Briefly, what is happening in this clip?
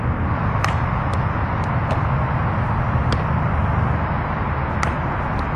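Infield ground-ball practice on a softball field.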